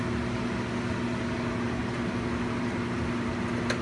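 Steady hum of a biosafety cabinet's blower: an even rush of air with a low constant tone. A light click near the end.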